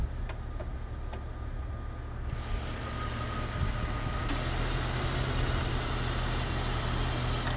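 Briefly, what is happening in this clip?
2000 Jeep Cherokee XJ's 4.0-litre Power Tech inline-six idling steadily under the open hood, with a faint steady whine above the engine note.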